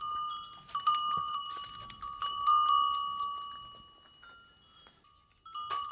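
A metal livestock bell clanking again and again as the animal wearing it moves, each strike ringing on. The ringing dies away about three and a half seconds in, goes almost quiet, and the clanking starts again near the end.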